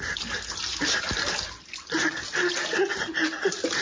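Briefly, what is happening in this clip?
Water running from a wall tap and splashing off a hand onto a concrete floor.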